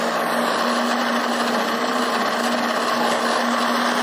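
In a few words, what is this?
gas torch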